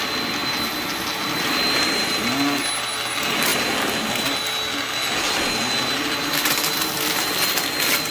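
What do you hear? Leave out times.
Bissell CleanView bagless upright vacuum running steadily, with a high motor whine. Frequent clicks and rattles come through as confetti, glitter and balloon scraps are sucked up off a shag rug.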